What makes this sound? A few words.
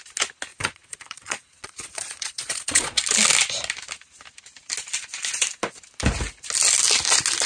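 booster pack wrapper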